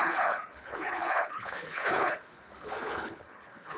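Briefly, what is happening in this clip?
Milk squirting into a steel bucket as a buffalo is milked by hand.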